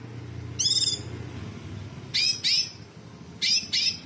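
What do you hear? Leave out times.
Caged blue-winged leafbird (cucak cungkok) singing.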